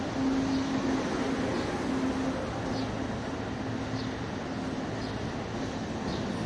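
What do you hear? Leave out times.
Amtrak Silver Star passenger cars, including Viewliner sleepers, rolling past close by as the train pulls out of the station: a steady rumble of steel wheels on rail. Faint regular clicks run through it and come slightly faster as the train gathers speed.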